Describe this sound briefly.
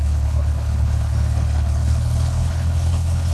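Cessna 182's piston engine and propeller at low taxi power, heard inside the cabin as a loud, steady low drone.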